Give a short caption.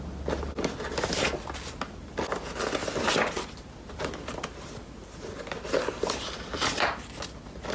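Sheets and cards of paper being handled and laid down on a pile: soft rustling and sliding, with many short crisp taps and crinkles at irregular intervals.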